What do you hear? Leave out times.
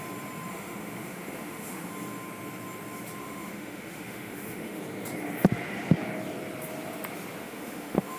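Automatic car wash machinery running: a steady rumble of spinning brushes and water spray, heard through a window.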